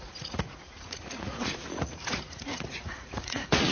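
Uneven knocking footsteps of boots on wooden steps and boards, about two or three a second. A sudden loud burst of noise cuts in near the end.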